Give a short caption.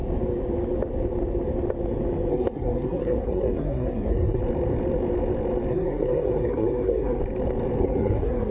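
Steady road and wind rumble from riding along a paved lane, picked up by a bike-mounted GoPro, with a droning hum that drifts slightly in pitch.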